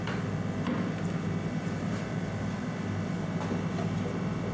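Two short clicks, the second louder, as a diagnostic card is pushed into a motherboard's PCI slot, over a steady low hum.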